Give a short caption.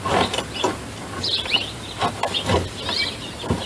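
Irregular clicks, knocks and scrapes of metal and plastic as a fuel pump and sending unit assembly is worked by hand down into a car's fuel tank through the access hole.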